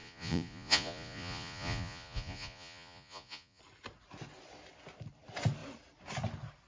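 Rustling and handling noise close to the microphone: clothing and a backpack brushing, with scattered light clicks and soft knocks.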